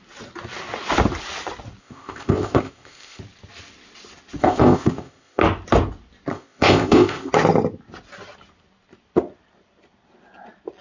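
Bubble wrap and cardboard rustling as a packed item is pulled out of a shipping carton, followed by several loud dull thunks about four and a half to seven and a half seconds in as a cardboard product box is knocked and set down on a wooden table, then a few faint light taps.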